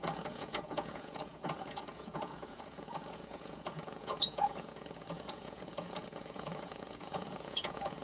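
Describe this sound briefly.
Hand-cranked Mutoscope running: its reel of picture cards flaps past the stop in a dense rattle of clicks, over the whir of the crank gearing.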